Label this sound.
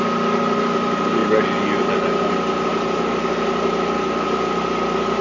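vacuum pump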